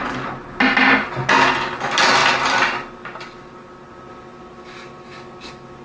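Aerosol silicone spray hissing in two bursts onto a fishing rod's reel seat: a short one about a second in, then a longer one of about a second and a half. Quiet handling clicks follow.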